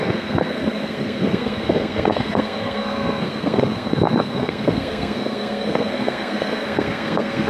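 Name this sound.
machinery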